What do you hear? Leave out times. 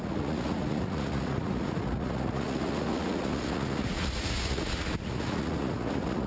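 Sea-Doo personal watercraft running underway: a steady engine drone buried under heavy wind buffeting on the microphone and the rush of water along the hull, with stretches of louder spray hiss that come and go.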